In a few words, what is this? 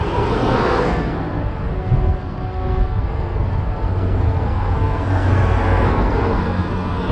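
car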